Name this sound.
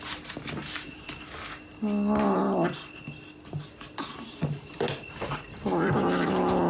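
cat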